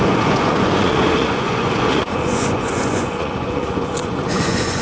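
Motorcycle engine and exhaust heard from the rider's seat while the bike slows down, with wind rushing over the microphone. The engine note drops out sharply for a moment about two seconds in, then carries on.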